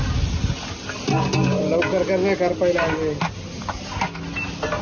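A long steel ladle stirring and scraping in a large steel cooking pot as spices are tipped into hot oil and paste, which sizzles. From about a second in come a run of sharp clanks and scrapes of the ladle against the pot.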